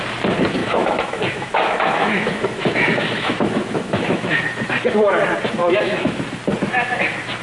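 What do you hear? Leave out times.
A physical scuffle: repeated thuds, knocks and shuffling footfalls as people grapple.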